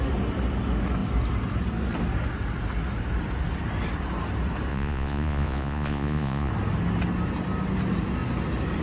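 Steady low vehicle rumble with a few faint clicks.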